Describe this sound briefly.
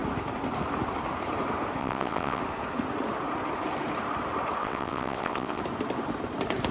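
1/8-scale live steam train running along its track: a steady rumble of wheels on rail with scattered clicks.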